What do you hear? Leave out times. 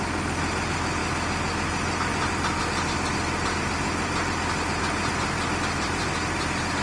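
Large diesel engine of harvest farm machinery running steadily, a constant low drone.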